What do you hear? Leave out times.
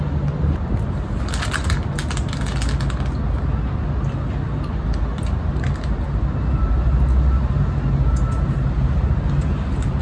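Crinkling of a plastic gummy-candy wrapper being handled.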